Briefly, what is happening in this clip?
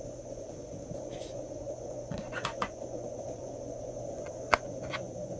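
Metal spatula scraping and tapping pressed eyeshadow out of the pans of a makeup palette: irregular sharp clicks and scratches over a steady faint hiss.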